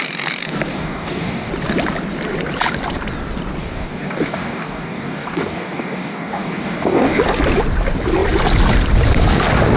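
Shallow river water splashing and lapping as a hooked rainbow trout is led in over cobbles, with scattered small knocks. The splashing grows louder and busier about six and a half seconds in.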